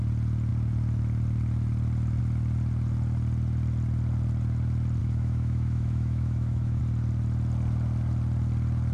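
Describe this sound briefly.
Kawasaki W800 Street's air-cooled 773 cc parallel-twin engine and stock exhaust, cruising at a steady engine speed, its note holding one even pitch.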